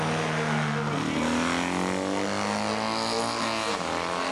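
Vintage racing sidecar outfit's engine running hard as it passes, its pitch dipping and then rising about a second in as it accelerates out of the bend.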